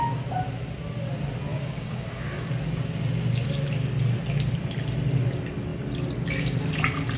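Water poured from a jug into a kadhai of jackfruit and potato curry, trickling and splashing into the pan, with louder splashes near the end over a steady low hum.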